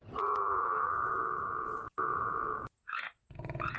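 An animal call held on one steady pitch for about two seconds, cut off abruptly and resumed briefly, followed by a short higher-pitched call near the end.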